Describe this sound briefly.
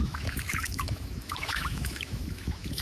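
Bare feet wading through shallow water over sand.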